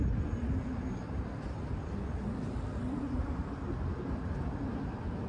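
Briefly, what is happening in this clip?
Busy city street ambience: a steady wash of traffic noise.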